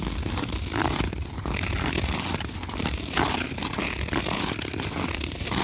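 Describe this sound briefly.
Ice skates scraping and gliding over snow-covered natural ice: a continuous rough rasp broken by many short scratches.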